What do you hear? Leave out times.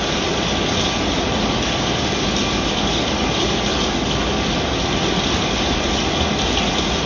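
Steady hiss of rain.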